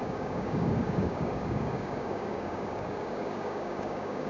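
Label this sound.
engine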